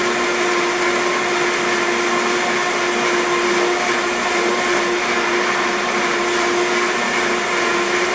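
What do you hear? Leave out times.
Vitamix blender motor running steadily at high speed, blend-cleaning its container with soapy water.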